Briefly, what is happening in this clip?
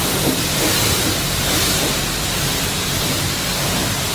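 Car wash high-pressure spray wand blasting water onto a car body.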